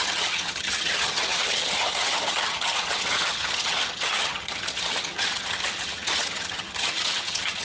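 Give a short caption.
Plastic wrapping crinkling and rustling continuously as it is pulled off a small vinyl figure by hand.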